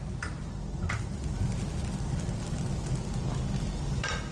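Chapati frying in oil on a flat tawa with a steady sizzle. A steel spatula clicks against the pan three times, the loudest near the end.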